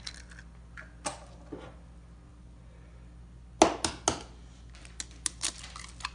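Eggs being cracked and their shells broken open over a plastic bucket of trout chow: a few sharp cracks and taps, the loudest about three and a half seconds in, followed by smaller clicks of shell.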